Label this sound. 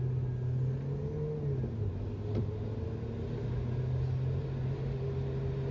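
car engine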